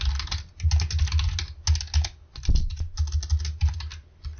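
Typing on a computer keyboard: a fast, uneven run of keystrokes, with one heavier key strike about two and a half seconds in.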